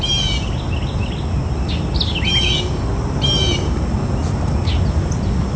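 A songbird calling in the trees: a short high chirping phrase repeated about three times over a low steady background rumble.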